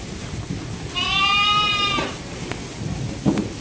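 A lamb bleating once, a single long high call about a second in. Two short knocks follow near the end.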